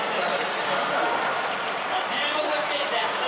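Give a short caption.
Indistinct voices of people talking in a stadium, several overlapping at once with no clear words, at a steady level.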